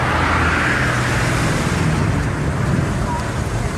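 Steady road traffic noise with a low engine hum, starting suddenly just before and holding level throughout.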